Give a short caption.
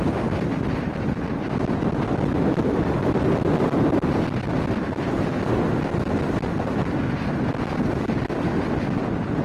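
Wind rushing over the microphone of a camera mounted on a moving electric scooter.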